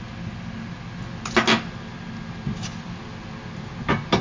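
An iPad Air 2 handled on a silicone work mat: sharp knocks and clicks as the tablet is pressed and shifted by hand. There is a quick cluster about one and a half seconds in, a lighter knock near three seconds, and two more close together near the end.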